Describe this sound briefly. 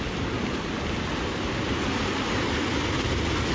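Sea surf breaking and washing against a rocky shore below, a steady rushing with wind buffeting the microphone.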